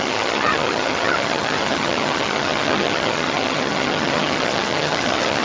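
Steady rushing of the Great Falls of the Passaic River, a 77-foot waterfall, pouring over a rock ledge.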